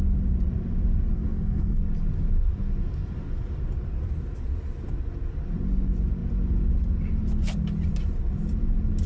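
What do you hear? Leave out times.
A car being driven, heard from inside the cabin: a loud low rumble of road and engine.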